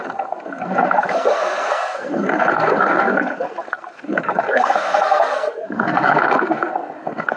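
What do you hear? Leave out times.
A scuba diver breathing through a regulator, heard underwater.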